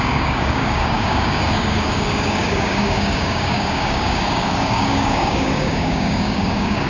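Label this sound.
road traffic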